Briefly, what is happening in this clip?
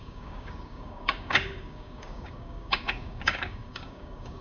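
Scattered metal-on-metal clicks and clinks from hands and a hand tool working on the crankshaft and bearing caps of a John Deere 4010 engine block.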